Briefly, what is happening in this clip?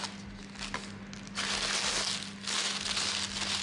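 White tissue paper crinkling and rustling as it is pulled out of a cosmetics gift box. It comes in a few bursts.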